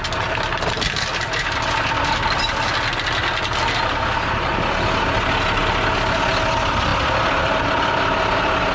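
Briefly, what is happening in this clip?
Heavy diesel truck engine idling steadily.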